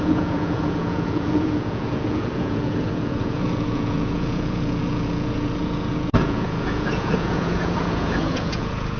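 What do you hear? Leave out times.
KTM Duke motorcycle engine running at a steady speed while riding.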